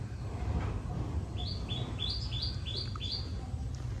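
A bird calling a quick series of about six high chirps, about three a second, each stepping up in pitch, starting about one and a half seconds in.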